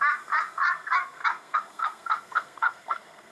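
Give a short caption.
A high-pitched evil cackling laugh.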